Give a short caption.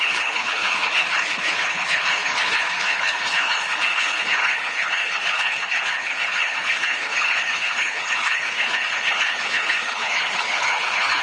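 Model railway trains running on the layout.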